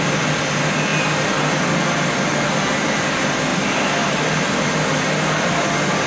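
Steady machine-shop background drone with a low hum running under it, with no change or break.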